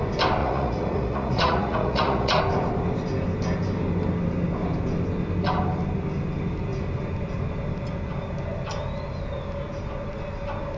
amazing amalgam of sounds from a pedestrian suspension bridge on Princes Island Calgary Canada
21 April 2010, ~21:00